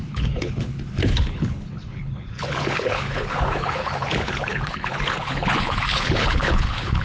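Kayak on moving water: a sharp knock against the hull about a second in, then a steady rush of water with scattered knocks and splashes.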